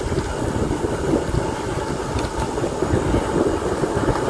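Wind buffeting the microphone of a camera carried on a moving bicycle, a steady deep rushing noise.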